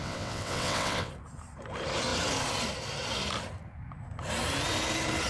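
Redcat Gen8 V2 RC crawler's electric motor and geared drivetrain whirring as it climbs loose dirt, its tyres scrabbling. The whir drops away twice and rises and falls in pitch near the end as the throttle changes.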